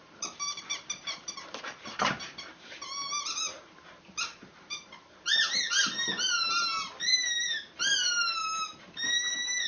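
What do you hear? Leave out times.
Squeaky dog toy squeaked over and over as a dog bites down on it: quick runs of short, high squeaks that bend up and down.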